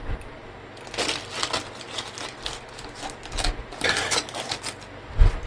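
Wrapping being peeled and torn off a beer can, crinkling in short irregular bursts, with a soft thump from the can near the end.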